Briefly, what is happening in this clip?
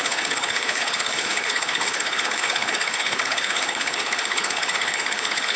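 Old film projector running: a steady, fast, even mechanical clatter with a hiss.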